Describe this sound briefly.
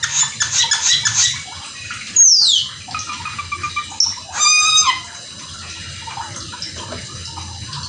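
Caged cucak keling (Asian glossy starling) singing in loud separate bursts: rapid rattling runs of notes, steep falling slurs, short sharp whistles and brief trills, with short pauses between them.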